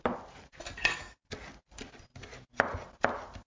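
Chef's knife chopping fresh mint leaves finely on a cutting board: irregular sharp knocks of the blade against the board, two or three to a second.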